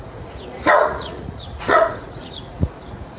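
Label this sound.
dog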